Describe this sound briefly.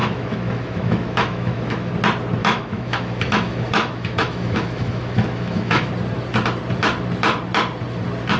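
Metal spatula blades chopping a chocolate bar into ice cream base on a steel cold plate, the blades clacking sharply against the metal.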